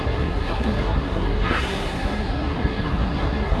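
Steady low rumble of city street traffic, with a brief faint high tone about two seconds in.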